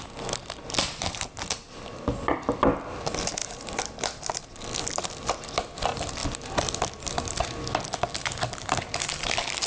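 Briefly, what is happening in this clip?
Plastic packaging crinkling and tearing by hand as a DVD case is unwrapped and opened, with many scattered sharp clicks and crackles.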